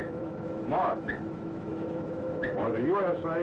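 A man's voice speaking over a submarine's announcing system, under a steady hum of held tones. The speech comes mainly in the second half, with a few brief rising sounds about once a second before it.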